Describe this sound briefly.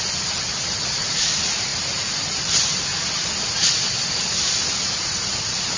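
Steady high-pitched drone of forest insects, with a few faint clicks scattered through.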